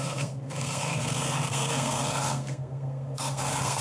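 Hand-crank apple peeler-corer being turned, its blade scraping and tearing the peel off a green apple in two runs of cranking. A low steady hum underneath cuts off near the end.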